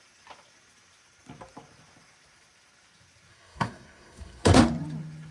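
A few faint clicks, then a sliding door or cupboard run along its track: a loud low rumble with a falling pitch, followed by several sharp knocks near the end.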